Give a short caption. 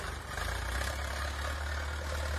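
Backhoe loader's diesel engine running.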